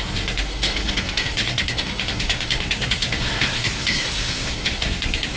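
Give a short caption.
A sleeping dog's claws clicking against a wall as it paddles its feet in a dream.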